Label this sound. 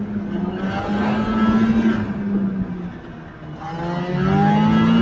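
snowmobile engine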